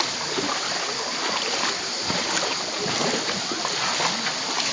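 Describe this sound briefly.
Shallow stream running over stones and gravel: a steady rush of water, with scattered light clicks.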